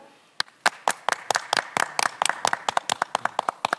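A few people clapping by hand: separate, sharp, unsynchronised claps at about six or seven a second, starting about half a second in.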